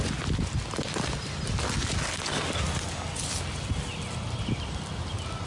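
Footsteps on dry, loose tilled field soil: a run of irregular steps over the first three seconds, then only faint scuffing and handling as the walker stops and crouches.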